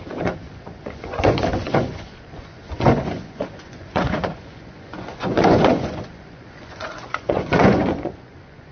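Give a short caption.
An irregular series of short knocks and scraping sounds over a steady faint hiss.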